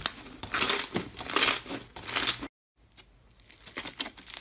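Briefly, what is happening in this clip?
Hands squeezing, stretching and poking slime: irregular sticky crackles, pops and squelches. Two brief gaps of silence split it into three stretches, and in the last one foam beads are pressed into the slime.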